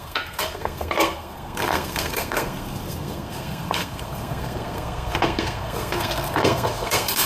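Irregular metallic clinks and knocks as a motorcycle's rear wheel and sprocket assembly is handled and shifted in the swing arm. The knocks are loudest about a second in, with a quick cluster near the end.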